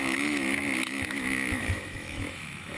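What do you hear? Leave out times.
Motocross bike engine at racing speed, heard close from the bike itself.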